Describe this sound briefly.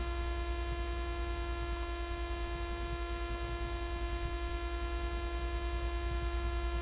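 A steady electrical hum with a constant tone over it, unchanging throughout, typical of noise in a live sound or recording feed.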